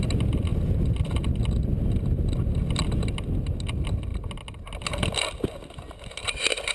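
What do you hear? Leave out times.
Airflow rushing over the microphone of a hang glider flying low on its landing approach.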